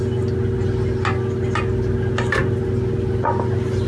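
Wooden butter paddle tapping and scraping against a stainless-steel stand-mixer bowl while freshly churned butter is scooped out of the buttermilk: about six short, separate clicks.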